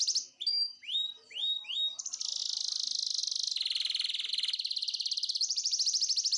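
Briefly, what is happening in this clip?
Domestic canary singing.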